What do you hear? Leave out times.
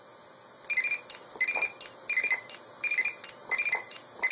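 Arduino-based blue box sending CCITT No. 4 (SS4) digit signals.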